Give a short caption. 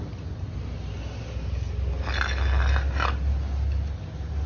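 A steady low rumble.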